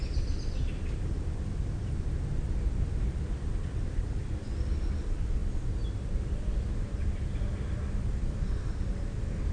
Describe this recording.
Inside church with blackbird calls outside ... lavalier mics in parabolic ... background noise ... bird calls ... pheasant ...